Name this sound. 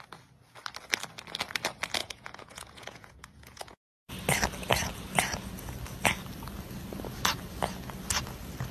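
cat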